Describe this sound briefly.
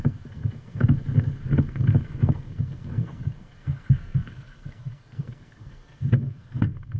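Choppy water slapping and knocking against a fishing kayak's hull, over a low wind rumble on the microphone.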